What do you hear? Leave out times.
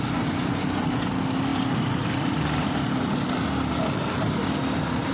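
Motor vehicle engine running steadily while driving over a rough street, with road and traffic noise.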